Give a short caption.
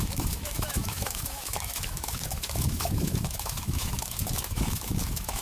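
Horses' hooves clip-clopping on a dirt track as several ridden horses walk past, with a horse whinnying and people's voices among them.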